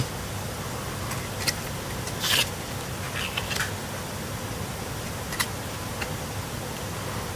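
Pokémon trading cards being handled and flipped one after another: short crisp card snaps and swishes, a second or so apart, over a faint steady hiss.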